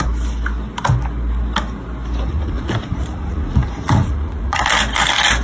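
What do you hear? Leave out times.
Hard plastic clicking and clattering at irregular intervals as a Bentgo kids' lunch box is handled and opened and miniature toy food pieces are set into its compartments.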